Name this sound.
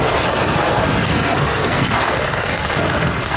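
tractor engine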